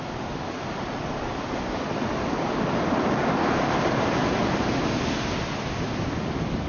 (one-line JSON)
{"title": "南田村, Daren Township - Wind and waves", "date": "2018-03-23 12:06:00", "description": "Sound of the waves, Rolling stones, Wind and waves\nZoom H2n MS +XY", "latitude": "22.25", "longitude": "120.90", "timezone": "Asia/Taipei"}